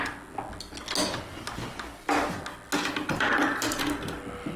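Wooden and metal parts of a Fox bender, a guitar side-bending machine, knocking and clicking as it is worked by hand. There is a series of sharp knocks, roughly one a second, with lighter clicks between.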